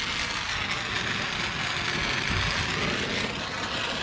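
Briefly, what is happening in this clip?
A handheld gas soldering torch burning, heating the radiator tank seam for soft soldering: a steady rushing hiss whose tone keeps sweeping up and down.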